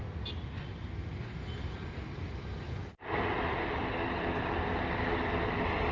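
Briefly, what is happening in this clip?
Aircraft engines running, a steady noise with no clear rhythm.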